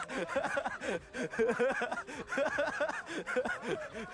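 Several people laughing and chattering together, their voices overlapping.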